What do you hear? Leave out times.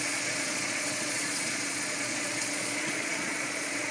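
Haeger 618Plus hardware insertion press and its vibratory bowl feeder running: a steady machine hum over a dense high hiss that holds throughout, with no clear strokes or knocks.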